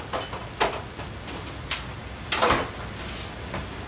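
Several short knocks and clatters of kitchen items being handled, spaced irregularly, the longest and loudest a little past halfway.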